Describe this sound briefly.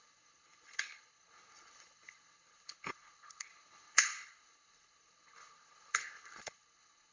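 Hard-boiled eggs being cracked and peeled by hand.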